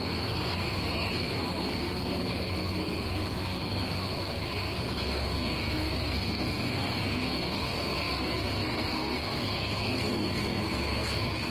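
Crickets chirping in a steady, high, unbroken trill.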